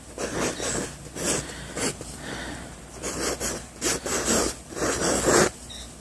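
Stick of chalk scratching on a roll-up chalkboard mat in a run of short, irregular strokes as a word is written in cursive.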